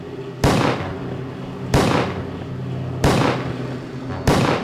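Four pistol shots about a second and a half apart, each a sharp crack with a short decaying tail, over a steady low hum.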